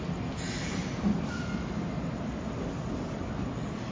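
Sydney Waratah double-deck electric train running away from the platform, a steady low rumble, with a brief hiss about half a second in.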